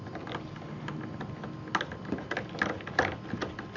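Hand screwdriver driving a screw into a wall-mounted metal port fitting: a run of irregular light clicks and taps of the tool and metal, louder in the second half.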